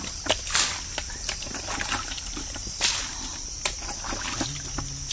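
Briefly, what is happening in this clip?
Hands groping and digging in wet mud and leaf litter: scattered squelches, small splashes and rustles, three of them louder, over a steady high-pitched whine.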